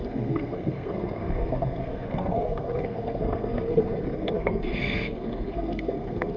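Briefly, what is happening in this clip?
Scuba diver breathing through a regulator, heard underwater through the camera housing.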